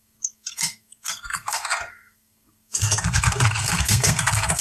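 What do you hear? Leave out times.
Typing on a computer keyboard in quick runs of keystrokes, broken by short pauses.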